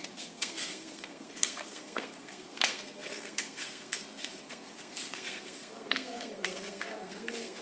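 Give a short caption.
Scissors cutting through folded paper: a run of irregular crisp snips, a few sharper than the rest.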